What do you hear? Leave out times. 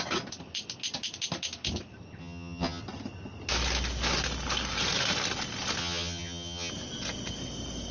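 Rain falling on the tent at night: drops hit the fabric in many irregular sharp ticks.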